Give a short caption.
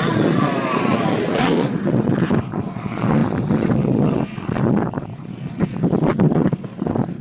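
Dirt bike engines revving up and down, their pitch rising and falling, with wind rumbling on the phone's microphone.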